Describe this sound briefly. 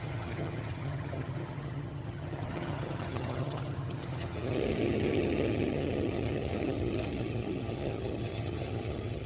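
Sea surf washing against a rocky shore, with wind on the microphone.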